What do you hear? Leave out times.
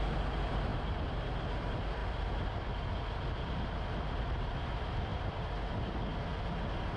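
Fishing trawler's inboard diesel engine running steadily, heard up close in the engine compartment as a loud, even drone with a low hum.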